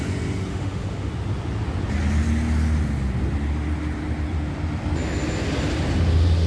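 Busy city road traffic: cars and motorcycles running past, with a steady low engine hum under the noise of tyres.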